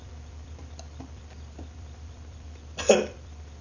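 A man's single short cough about three seconds in, over a steady low hum.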